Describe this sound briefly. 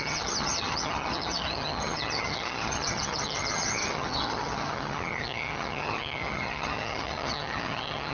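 Several small songbirds chirping, with quick trills of repeated notes now and then, over a steady background hiss.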